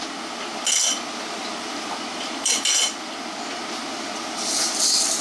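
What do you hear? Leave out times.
Sharp clinks and clatters of hard objects knocking together.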